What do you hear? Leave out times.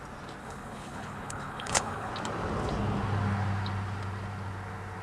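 A motor vehicle passing the parked car, heard from inside the cabin.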